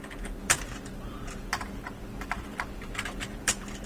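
Typing on a computer keyboard: about ten separate key clicks at an uneven pace as a word is typed, the loudest shortly after the start and near the end.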